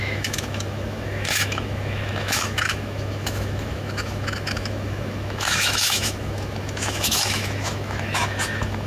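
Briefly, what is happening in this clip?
Paper pages of a paperback book being leafed through.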